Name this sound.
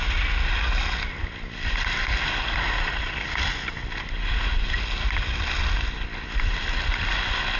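skis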